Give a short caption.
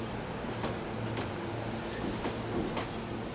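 Meitetsu 2000 series μSKY electric train rolling slowly into the station, its wheels clacking over rail joints and points at irregular intervals, over a steady low hum and some hiss.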